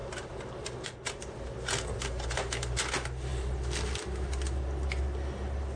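Scattered light plastic clicks and taps as a CD and its case are handled while loading a portable CD player, over a low steady hum.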